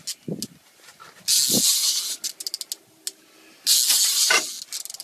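Fishing reel and line hissing in repeated bursts, each just under a second long and about two and a half seconds apart, as a heavy rod is worked against a big sturgeon. Short low sounds fall between the bursts.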